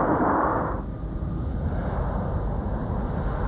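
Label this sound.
car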